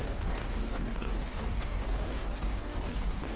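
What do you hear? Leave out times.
Steady rain falling on wet paving, thick with tiny close drop ticks, over a constant low rumble.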